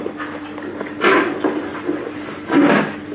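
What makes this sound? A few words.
cutlery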